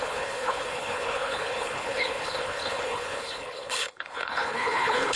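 Outdoor bird-park ambience: a steady insect-like buzzing with small bird chirps, fading out about three and a half seconds in. A new stretch of bird calls then begins, with a brief loud rustling burst near the end.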